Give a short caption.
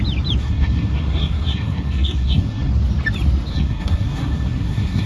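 Young chickens peeping: short, high chirps that fall in pitch, coming singly and in little clusters.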